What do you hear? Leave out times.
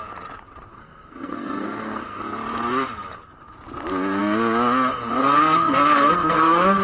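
Dirt bike engine revving hard in repeated surges, pitch rising and falling as the throttle is opened and closed, with quieter dips between.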